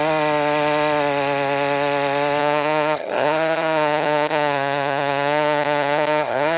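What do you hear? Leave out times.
A Husqvarna-based hybrid two-stroke chainsaw cutting through a large log at full throttle.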